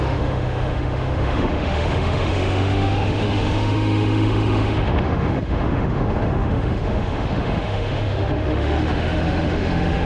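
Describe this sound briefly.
A vehicle engine running steadily, its pitch climbing and dropping a few times as it revs up and eases off.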